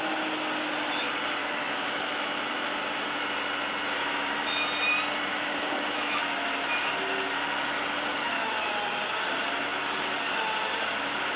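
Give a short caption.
Diesel engine of a Tatra 815 UDS 114 wheeled excavator running steadily as it digs clay, its tones shifting up and down in pitch with the hydraulic work.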